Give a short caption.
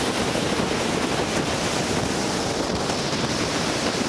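Wind buffeting the microphone at road speed over a KTM 300 EXC TPI two-stroke enduro engine under way.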